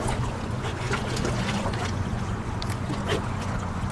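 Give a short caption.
Wind on the microphone over small waves lapping.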